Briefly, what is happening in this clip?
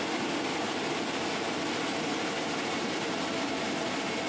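Automatic car wash machine running, a steady rushing noise of its water spray and motors as its gantry with rotating brushes moves along the car.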